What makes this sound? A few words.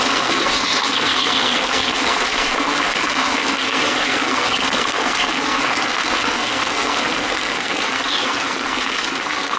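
water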